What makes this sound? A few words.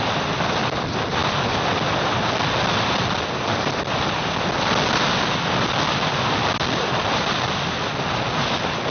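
wind noise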